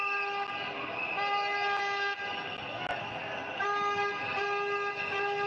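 A horn sounding a steady single-pitched note in long blasts, about a second each, one after another with short breaks, over loud street and crowd noise.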